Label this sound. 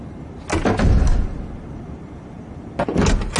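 door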